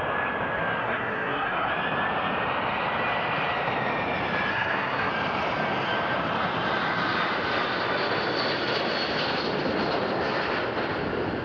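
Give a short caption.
Turbofan engines of an Ilyushin Il-96 jetliner on landing approach, a steady jet engine noise.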